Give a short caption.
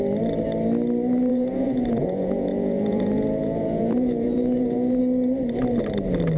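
Honda Civic rally car's B16B 1.6-litre four-cylinder VTEC engine heard from inside the cabin, revving up and dropping back over and over through gear changes and lifts as the car is driven flat out.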